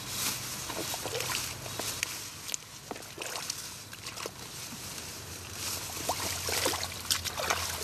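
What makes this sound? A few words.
footsteps in water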